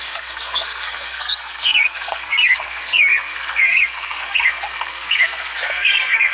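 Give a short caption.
Songbirds chirping and singing, many short, quick calls over a steady background hiss.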